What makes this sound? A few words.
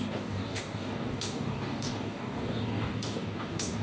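eating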